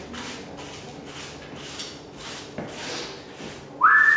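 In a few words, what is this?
whistling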